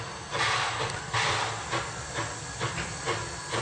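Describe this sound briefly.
4-4-0 steam locomotive working past with its train.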